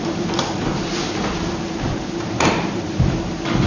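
A few light clicks and taps from handling things on a bench, the clearest about half a second in and a louder one a little past the middle, over a faint steady hum.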